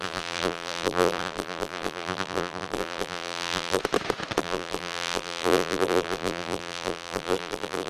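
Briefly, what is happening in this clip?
Fireworks display: a dense, continuous run of cracks and bangs from bursting shells.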